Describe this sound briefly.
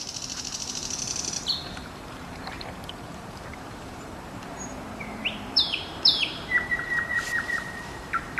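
A songbird singing at night.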